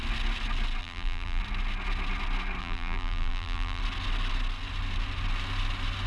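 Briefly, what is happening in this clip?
Ginetta G20 race car's engine at speed, heard from the open cockpit over a steady hiss of wind and road noise.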